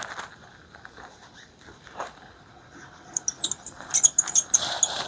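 Hands handling small parts at a workbench: a brief rustle, faint scattered ticks, then from about three seconds in a quick flurry of small, sharp clicks and crinkles.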